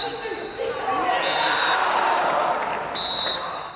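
Football referee's whistle blown in three blasts, each a little longer than the one before, the signal for the end of the match, over players' shouts and crowd noise.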